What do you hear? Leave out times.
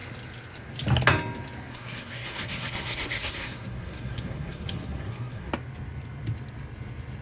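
Tap water running into a stainless-steel sink while a fresh abalone is scrubbed with a brush under the stream, with a few sharp knocks and a quick run of clicks along the way.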